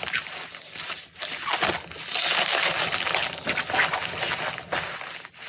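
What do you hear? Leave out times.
A cloth-and-plastic bag and its packaging crinkling and rustling on and off as the bag is handled, folded and rummaged through.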